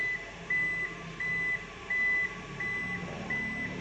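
Toyota Innova Zenix power tailgate opening, its warning buzzer giving evenly spaced short high beeps, about six in four seconds, over a low motor hum.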